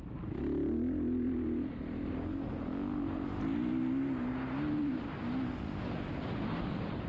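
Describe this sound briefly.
A vehicle's engine being driven hard through laps.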